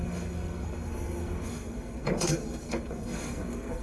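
A metal utensil clinking against a nonstick frying pan while pushing butter around, with a couple of brief knocks about halfway through and a lighter one just after, over a faint low hum.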